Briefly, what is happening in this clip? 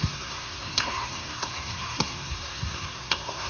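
Chicken pieces frying in oil in a pot, a steady sizzle, while a metal spoon stirs them with frequent sharp clicks and scrapes against the pot.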